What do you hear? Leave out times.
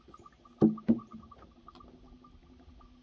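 Antifreeze coolant pouring from a one-gallon plastic jug through a plastic funnel into a truck's coolant reservoir, faint throughout.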